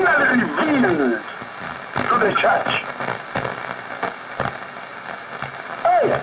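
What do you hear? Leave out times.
A voice speaking in short phrases with pauses between, heard over a radio broadcast with a steady hiss underneath.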